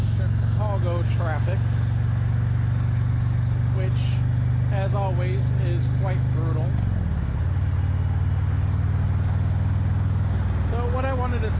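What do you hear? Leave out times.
Harley-Davidson touring motorcycle's V-twin engine running at highway speed, heard from the rider's seat with wind rush.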